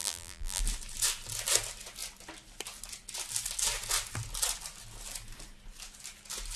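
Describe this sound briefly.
Clear plastic wrapper of an Upper Deck Ice hockey card pack crinkling and tearing as it is peeled open, with the cards slid out and handled. Many short, irregular crackles, over a faint steady low hum.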